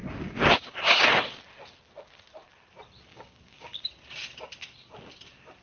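Chickens in a wooden coop: a loud, short burst of noise about half a second in, then faint clucks and scratching.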